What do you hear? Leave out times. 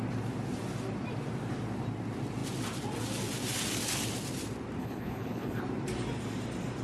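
Clear plastic produce bag rustling in several short bursts as plums are picked and dropped into it, over a steady low background rumble.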